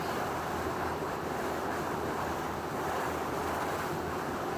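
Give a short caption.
Wind buffeting the microphone and water rushing past a moving ferry, with the ferry's engine running as a steady low hum underneath.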